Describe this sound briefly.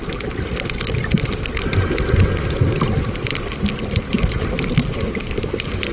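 Muffled underwater noise picked up by a camera in the water: water moving and gurgling around it, with scattered faint clicks and a few louder knocks.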